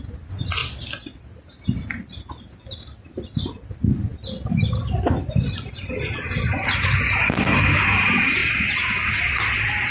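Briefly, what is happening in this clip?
Park ambience: scattered bird chirps and short calls over a faint, steady, high-pitched buzz.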